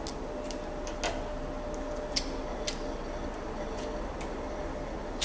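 A handful of sharp, irregularly spaced clicks: metal test-probe tips tapping against breaker terminals and wires during a continuity check for a short circuit.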